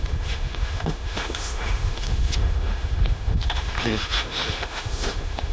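Hands working shampoo into a wet dog's fur, with scattered short clicks and squelches, over a steady low rumble.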